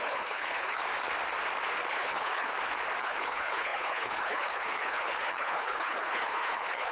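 Audience applauding steadily, a dense even clatter of many hands.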